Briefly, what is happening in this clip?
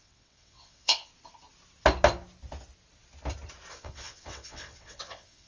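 Scattered knocks and clinks of PVC plumbing work: white PVC pipe and fittings handled and set down, and a dauber worked in a metal can of purple PVC primer.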